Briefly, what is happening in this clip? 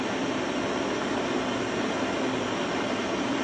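Gas blowtorch flame burning with a steady, unbroken hiss.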